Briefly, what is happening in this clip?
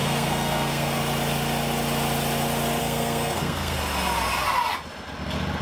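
Small gasoline engine of a Norwood portable band sawmill running steadily.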